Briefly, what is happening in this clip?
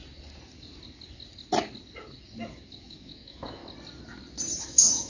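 Metallic jingling like small bells or a tambourine being shaken, in two spells.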